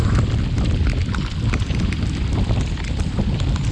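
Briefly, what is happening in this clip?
Heavy rain and gusting wind on a sailboat's deck: a steady low rumble of wind buffeting the microphone under a dense patter of raindrops.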